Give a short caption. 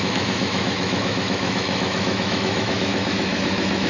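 A Plymouth Fury III's stroked 383 big-block V8 running steadily at idle as the car is moved slowly out of the garage onto the driveway.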